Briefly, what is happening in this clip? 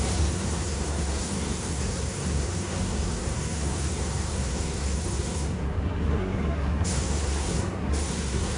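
Gravity-feed paint spray gun hissing as compressed air sprays a heavy coat of clear coat in long passes.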